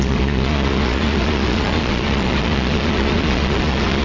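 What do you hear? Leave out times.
A narrowboat's engine running steadily under way, a low, even drone.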